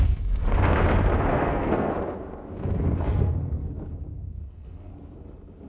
Soundscapes > Nature
It didn't follow the prompt but I kept the sound.) • Audacity → View → Toolbars → Device Toolbar • select the Audio Host (Windows WASAPI) • choose the correct recording device (Loopback Option) For example, you might see: "Speakers (Realtek High Definition Audio) (loopback)" The sounds are carefully selected and remixed on WaveLab 11. The sound is semicorrupt because it misses the high frequencies at the beginning of each roar subsection. WaveLab 6 has a good harmonization tool for future edits.
dirt, earthshifting, shift, terrain, displacement, rocks, groundshift, tectonic, landslide, ground-shattering, avalanche, stone, upheaval, quake, descent, tumble, cascade, rupture, falling, stones, crumble, cascading, soil